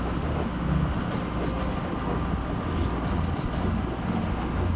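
Wind buffeting the microphone in the cockpit of a sailboat under way: a loud, uneven low rumble that rises and falls in gusts, over a steady hiss.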